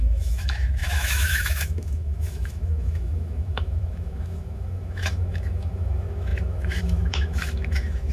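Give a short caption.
Nylon paracord being pulled through and tightened into cobra knots by hand.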